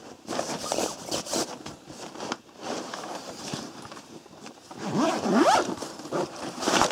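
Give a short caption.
A Diesel fabric business bag being handled.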